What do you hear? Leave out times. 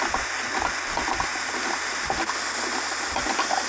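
Homemade tin-can Stirling engine running slowly on the heat of a torch: its crank, rods and diaphragm give irregular clicks and rattles over the steady hiss of the torch flame.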